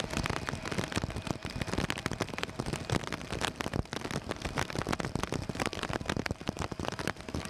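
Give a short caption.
Heavy rain pattering on a surface close to the microphone, a dense steady crackle. Underneath, the taxiing Boeing 777-300's jet engines give a faint steady whine.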